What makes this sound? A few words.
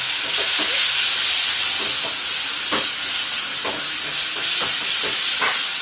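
frying pork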